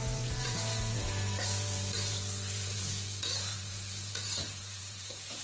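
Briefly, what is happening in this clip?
Spatula scraping and knocking against a wok while stirring fried chicken into green chili sambal, which sizzles in the oil. There are irregular sharp clicks throughout.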